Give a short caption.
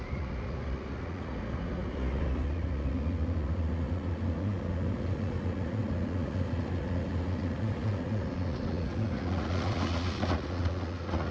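Heavy diesel engines of dump trucks and a wheel loader running with a deep, steady drone.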